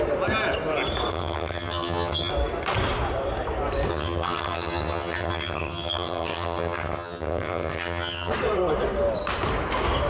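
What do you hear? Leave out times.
Badminton rackets striking shuttlecocks: sharp hits at irregular intervals from this and neighbouring courts in a large sports hall, over background voices.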